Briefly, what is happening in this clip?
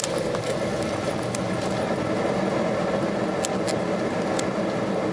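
Airliner cabin noise from a window seat.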